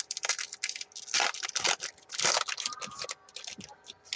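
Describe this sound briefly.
A stack of trading cards being flicked through and handled.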